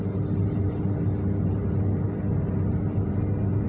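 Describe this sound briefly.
Z2N double-deck electric multiple unit Z 20834 running: a steady low hum with a faint whine above it that slides slightly in pitch.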